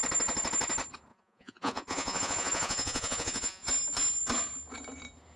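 Claw hammer tapping quickly on a long thin metal rod to drive the pedal axle out of an InMotion V8F electric unicycle, metal on metal with a high ringing tone; the axle sticks where the set screw has left an indentation. Two runs of rapid taps with a short pause after about a second, then a few slower, separate blows near the end.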